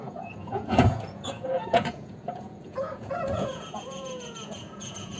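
Roosters calling, with clucks and crowing made of short calls that fall in pitch. Two loud thumps come about a half and one and a half seconds in.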